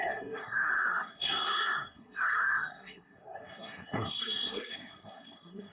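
A crow cawing: three harsh calls about a second apart in the first three seconds, followed by fainter outdoor background and a short knock about four seconds in.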